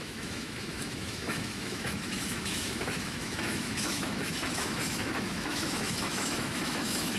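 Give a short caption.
PKP Cargo freight train of mostly empty flat wagons rolling past close by, its wheels clattering over the rail joints.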